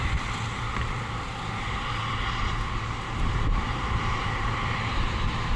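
Low, steady rumble of a distant Caterpillar 140G motor grader's diesel engine, with wind buffeting the microphone in gusts about three seconds in and again near the end. A passing motorcycle fades away at the start.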